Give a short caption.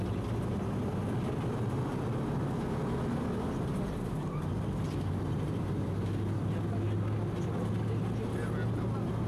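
LAZ-695N bus's petrol V8 engine running under way, heard inside the cabin with road and body rattle noise.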